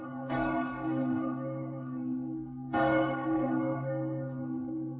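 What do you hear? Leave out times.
Church bells being swing-rung (à la volée).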